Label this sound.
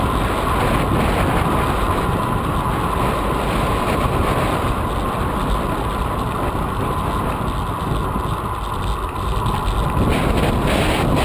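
wind noise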